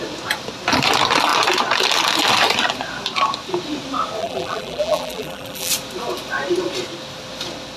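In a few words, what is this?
dry noodles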